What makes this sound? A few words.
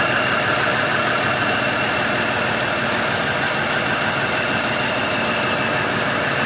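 truck engine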